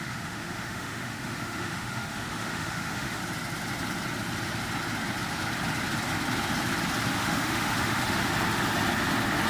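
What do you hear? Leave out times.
Claas Lexion 530 combine harvester cutting wheat with its Claas C540 header.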